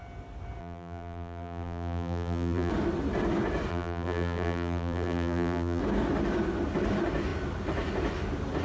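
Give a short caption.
Japanese level-crossing warning bell ringing steadily as the lights flash.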